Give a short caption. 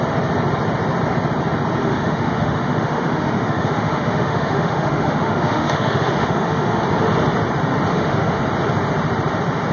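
Small engine of a three-wheeled tour scooter car running at idle.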